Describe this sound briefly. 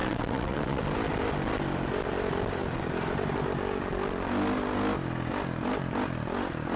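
KTM 450 four-stroke dirt bike engine, heard from a helmet camera, revving up and easing off several times, with wind rushing over the microphone.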